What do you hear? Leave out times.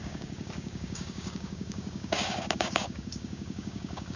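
An engine running steadily with a fast, even khat-khat chugging beat.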